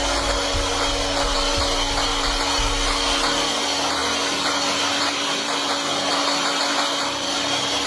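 Electric hand mixer running steadily at speed, its beaters whisking eggs in an aluminium pot until they turn frothy. A low rumble under the whirr fades out about halfway through.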